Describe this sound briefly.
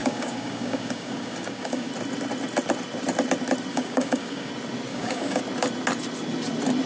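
Utility knife cutting through the small holding tabs in a sheet of 1/4-inch MDF: faint, irregular sharp clicks and snaps, some in quick little clusters, with quiet stretches between.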